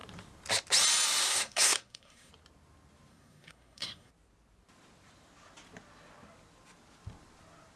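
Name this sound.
drill and hammer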